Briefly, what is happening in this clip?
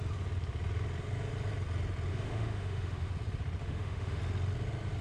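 KTM Adventure motorcycle's single-cylinder engine running steadily at low speed, with small rises and falls in pitch as the throttle is worked.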